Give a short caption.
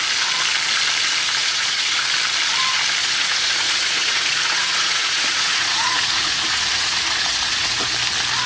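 Fish frying in hot soybean oil in a wok, a loud, steady sizzle.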